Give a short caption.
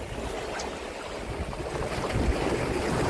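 Small sea waves washing against a rocky shore, with wind rumbling on the microphone.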